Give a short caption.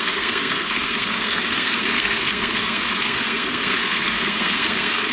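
Small round firework stars tumbling against the wall of a spinning star-roller drum as they are rolled and coated with composition, a steady unbroken hiss.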